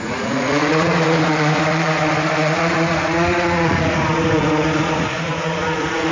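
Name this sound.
drone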